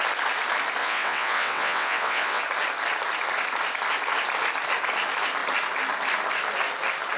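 Audience applause: many people clapping steadily, a dense clatter of hands that holds at one level throughout.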